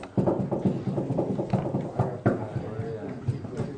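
Indistinct talk among several people in a room, with a few short knocks.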